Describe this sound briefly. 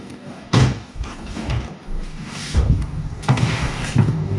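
Groceries being put away.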